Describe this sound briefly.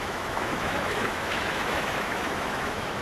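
Steady rushing of a rocky creek's water running over riffles and stones.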